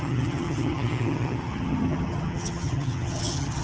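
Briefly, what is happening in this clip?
Steady low rumble of outdoor background noise.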